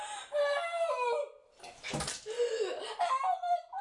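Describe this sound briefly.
Girls' voices laughing, squealing and spluttering in reaction to a mouthful of chilli powder, broken by a few sharp splutters.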